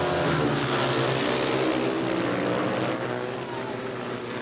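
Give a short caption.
Four 500cc single-cylinder speedway bike engines revving at the starting gate.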